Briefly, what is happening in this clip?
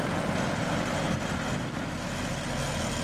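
1951 Allis-Chalmers WD tractor's four-cylinder gas engine running steadily as the tractor is driven, its note shifting a little now and then.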